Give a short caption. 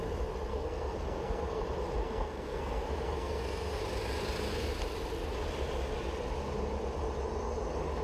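Steady rumble of riding on the road.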